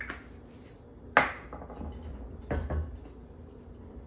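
A sharp knock about one and a half seconds in, as a small plastic oil bottle is set down on a wooden butcher-block counter, then a few softer knocks and rubbing as a hand greases the inside of a ceramic casserole dish.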